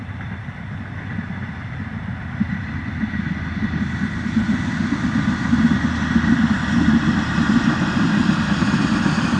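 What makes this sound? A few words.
diesel railcar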